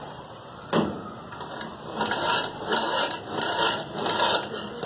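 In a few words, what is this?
spoon in pot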